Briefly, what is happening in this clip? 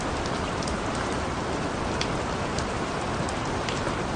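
Steady rain falling on a window pane, an even hiss with scattered sharp taps of single drops.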